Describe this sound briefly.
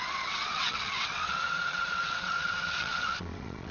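Electric motor and gears of a Maisto radio-controlled monster truck whining as it drives, the pitch rising as it speeds up and wavering with the throttle, over a rough running rumble.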